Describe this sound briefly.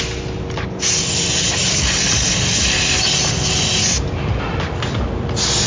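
Compressed-air blow gun: about a dozen short hissing blasts.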